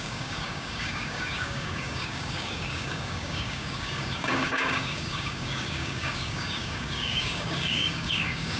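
Birds chirping in the background. A sharp double knock comes about halfway through, and a few short high chirps follow near the end.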